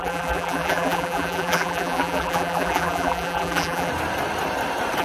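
Electric sewing machine running at a steady speed, its needle stitching in a fast, even clatter. It starts just after the beginning.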